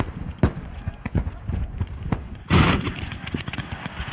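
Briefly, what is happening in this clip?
Massed black-powder rifle-musket fire at a Civil War battle reenactment: a continuous crackle of many overlapping shots.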